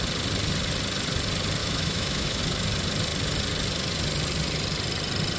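Ford 2.0 EcoBoost turbocharged four-cylinder engine idling steadily, heard from the open engine bay. It is warm and running to circulate coolant during a flush.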